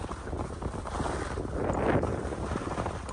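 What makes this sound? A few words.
skiing wind noise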